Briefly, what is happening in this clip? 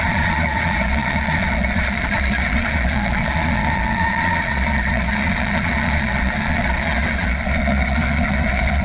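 Onboard sound of a 410 sprint car's V8 racing engine running hard, its pitch rising and falling in long sweeps several times as the throttle is worked around the oval.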